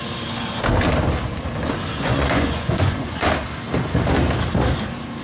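Rear-loader garbage truck's cart tipper dumping a plastic wheeled trash cart: about six knocks and bangs of the cart against the tipper as it is emptied and lowered, over the truck's diesel engine running.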